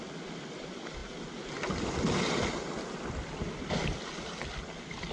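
Water splashing around a kayak as the paddler capsizes it on purpose for a wet exit, with the loudest splash about two and a half seconds in and a smaller one a second and a half later.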